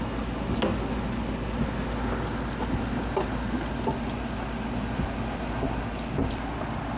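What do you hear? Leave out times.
Steady low hum and noise with a handful of short, sharp clicks and knocks.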